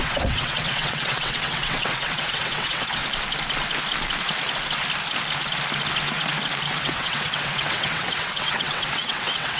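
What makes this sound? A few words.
bird nestlings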